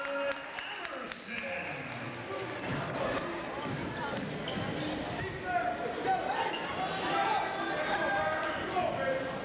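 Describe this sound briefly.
A basketball dribbled and bouncing on a gym floor during a game, with players' and spectators' voices throughout.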